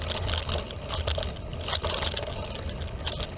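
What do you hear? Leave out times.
Felt carbon 29er mountain bike ridden along a dirt trail: a steady rumble of tyres on the ground with small clicks and rattles from the bike, and wind rumbling on the microphone.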